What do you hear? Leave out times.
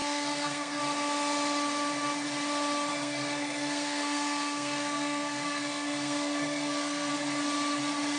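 CNC router spindle running at a steady whine as its bit routes grooves into a wooden sheet, with a constant hiss from the cut.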